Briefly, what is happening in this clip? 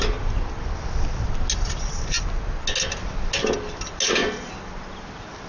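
Stainless steel tongs clinking and scraping against a kettle grill's metal cooking grate as thick ribeye steaks are flipped.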